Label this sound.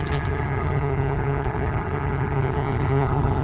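train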